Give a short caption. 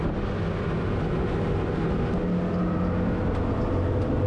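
Twin Suzuki DF200APX four-stroke outboards running hard and steady near wide-open throttle, just under 6,000 RPM.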